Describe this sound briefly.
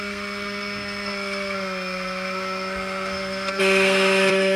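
Small fan motor of a handmade miniature hot-air popcorn popper running with a steady whine.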